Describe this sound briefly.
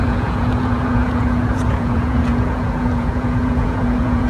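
Scania R124 truck's 12-litre straight-six diesel idling steadily, a steady low hum throughout.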